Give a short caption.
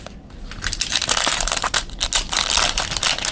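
Bursts of quick clicking and crinkling handling noise, with short quieter gaps between them.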